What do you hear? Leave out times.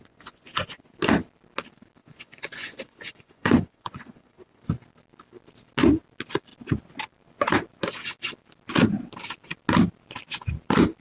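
Trading cards being sorted by hand: faint, irregular clicks and soft slaps of card edges and faces against one another, with light rustling in between.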